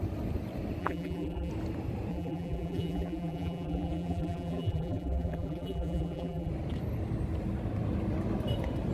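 Steady vehicle and traffic noise: a low rumble with a steady engine-like hum through most of it.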